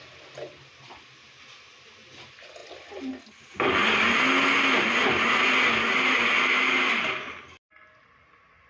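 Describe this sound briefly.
Nowake electric blender grinding tomatoes, green chillies, garlic and ginger with a little water into a paste.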